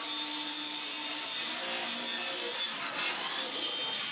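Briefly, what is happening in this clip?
Table saw blade cutting through a glossy wood-grain laminated board, a steady, dense, hissing sawing noise.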